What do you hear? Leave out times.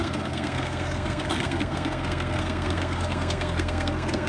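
A 640 tractor's diesel engine running steadily while pulling a multi-row maize planter through the field, with a fine, rapid rattling over the low engine drone.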